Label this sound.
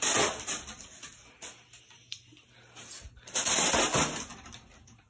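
ceiling fan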